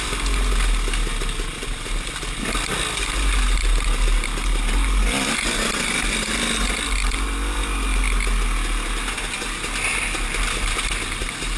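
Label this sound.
dirt bike engine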